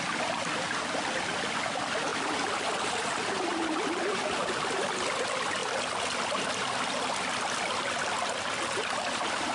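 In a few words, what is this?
stream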